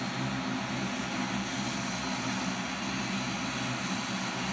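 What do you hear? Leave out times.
Bombardier Dash 8 Q400's twin turboprop engines running steadily while the aircraft taxis past at close range: a steady low propeller drone with a thin high whine above it.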